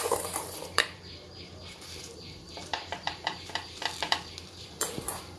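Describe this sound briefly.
Metal spoon clinking and scraping against a flat griddle pan and bread slices while spreading a topping, in several irregular bursts of small clicks.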